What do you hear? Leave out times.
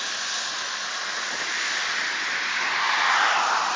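Fendt 936 Vario and Fendt 714 Vario tractors running hard under heavy pulling load, the 714 hitched by chain in front of the 936 to help draw a Panter deep plough through the soil. The engine noise swells and fades as the machines move past.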